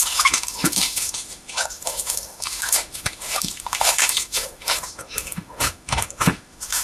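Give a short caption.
Clear slime with crushed eyeshadow being kneaded and squeezed by hand in a glass dish: a long run of small wet clicks, pops and crackles.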